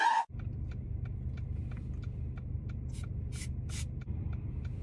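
A woman's scream cut off sharply about half a second in, then the steady low rumble of a car's cabin on the move with a light ticking about three times a second. Three short hisses of an aerosol fart spray can come in quick succession about three to four seconds in.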